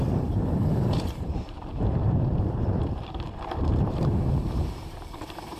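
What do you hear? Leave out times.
Mountain bike descending a dirt forest trail at speed: wind buffeting the camera microphone over the tyres rolling on dirt and the bike rattling and clicking over bumps, swelling and easing with the terrain.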